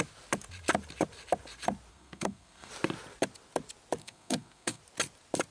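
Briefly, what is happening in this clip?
A small handsaw cutting into a log with quick strokes.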